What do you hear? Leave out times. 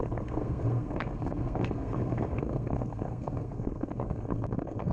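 Mountain bike descending a rough forest trail.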